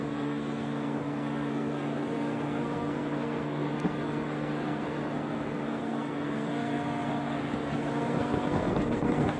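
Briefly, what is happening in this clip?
Motorcycle engines running at a steady cruising speed, holding an almost unchanging note.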